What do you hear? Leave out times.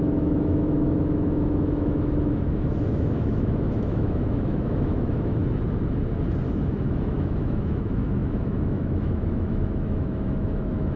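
Aston Martin Vantage's 4.0-litre twin-turbo V8 pulling at steady, moderate revs while driving, over a constant rumble of road and tyre noise. The engine note drifts only slowly up and down, with no hard acceleration.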